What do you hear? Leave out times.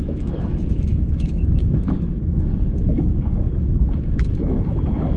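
Steady low wind and water rumble on a drifting boat, with scattered small sharp clicks and ticks as a hook is worked out of a calico bass's mouth by hand.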